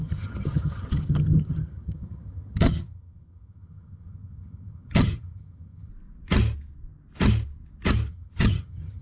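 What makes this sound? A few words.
airsoft gear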